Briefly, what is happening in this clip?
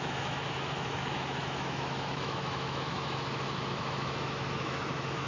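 Helicopter cabin noise in flight: the engine and rotor make a loud, steady drone with a strong low hum.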